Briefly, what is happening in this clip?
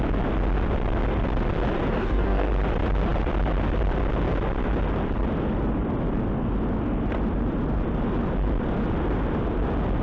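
Loud, steady wind rush buffeting the microphone of a camera moving fast downhill.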